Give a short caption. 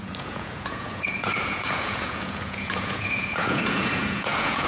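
Badminton doubles rally.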